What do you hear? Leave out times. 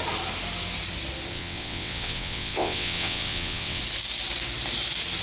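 Ragi (finger millet) and bottle gourd adai sizzling in oil on a flat griddle as they cook and brown. A slotted metal spatula clicks and scrapes against the griddle a few times as the flatbreads are turned and pressed.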